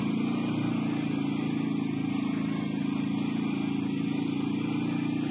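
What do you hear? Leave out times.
CFMOTO CForce 600 ATV's single-cylinder engine running under throttle while riding, a loud, steady drone.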